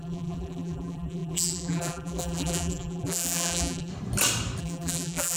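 Metal chain of a weighted dip belt rattling and clinking in several short bursts as it is unhooked from an iron weight plate, the loudest burst near the end.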